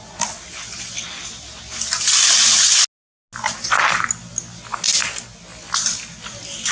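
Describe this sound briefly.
Irregular crackling and rustling of leaves and twigs.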